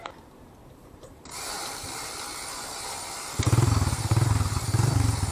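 A motorcycle engine running. It starts suddenly about two-thirds of the way in, loud and low, with a pitch that wavers up and down. Before it there is a steady hiss like wind on the microphone.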